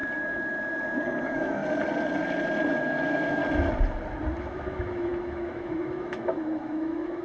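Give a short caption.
Underwater sound in a swimming pool, picked up by a submerged camera.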